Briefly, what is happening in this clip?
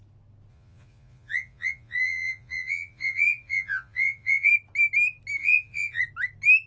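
Cockatiel whistling a tune.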